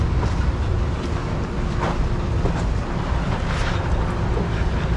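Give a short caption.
Dogs panting and moving about, with a few short knocks or scuffs, over a steady low background rumble.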